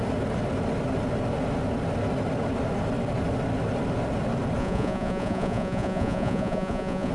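John Deere combine harvesting corn, heard from inside the cab: a steady drone of the engine and threshing machinery under load as the corn header takes in the stalks.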